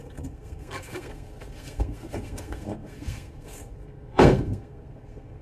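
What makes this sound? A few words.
cardboard box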